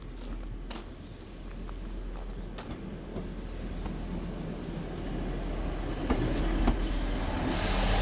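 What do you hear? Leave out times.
ScotRail Class 158 diesel multiple unit approaching and running in along the platform as it slows for the request stop, its engine and wheel noise growing steadily louder.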